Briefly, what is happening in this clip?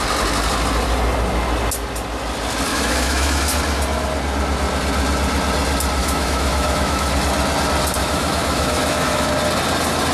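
Norfolk Southern diesel locomotive running with a steady low engine drone as it moves slowly past with hopper cars.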